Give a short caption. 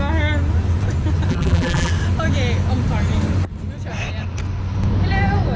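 Bus engine running with a steady low drone inside the cabin, under women's laughter and chatter.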